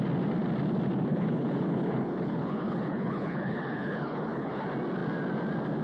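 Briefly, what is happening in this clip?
Steady, loud rushing roar of a staged airliner crash, like jet engines and rushing air.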